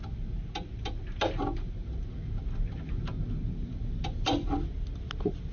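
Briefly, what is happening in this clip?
Scattered small plastic clicks and taps of wire connectors being handled and pushed into the sockets of a 3D printer's mainboard.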